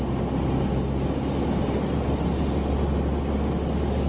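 Steady cabin noise of a light propeller airplane in cruise: the engine and propeller run at a constant deep hum, with air rushing over the cabin.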